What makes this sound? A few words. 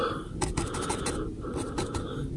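paintbrush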